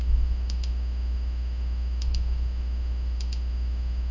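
Computer mouse clicking three times in quick pairs, like double-clicks, over a steady low electrical hum.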